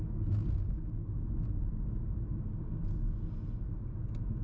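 Steady low rumble of road and engine noise inside the cabin of a Mahindra XUV 3XO at cruising speed, with a couple of faint short clicks.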